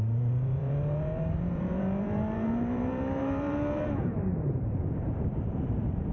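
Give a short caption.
Kawasaki Z900 inline-four engine through its stock exhaust while riding.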